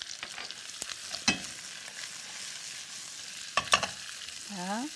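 Chunks of onion and bell pepper sizzling in hot oil in a frying pan while a silicone spatula stirs and turns them. The spatula clacks against the pan about one and a half seconds in and twice near four seconds.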